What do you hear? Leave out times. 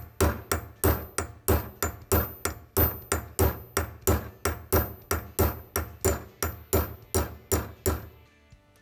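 Small hammer striking a brass punch to drift a tight pistol rear sight out of its dovetail, the slide clamped between bare steel vise jaws.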